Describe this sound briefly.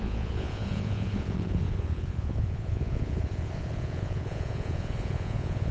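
A car engine running as a car pulls up and waits, over a low steady rumble of road traffic.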